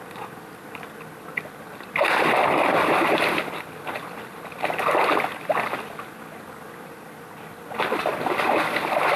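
A dog wading and splashing through shallow river water, in three bouts of splashing starting about two, four and a half and seven and a half seconds in, the first the loudest.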